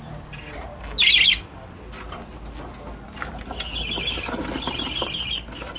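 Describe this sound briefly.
Budgerigars chirping in their cage.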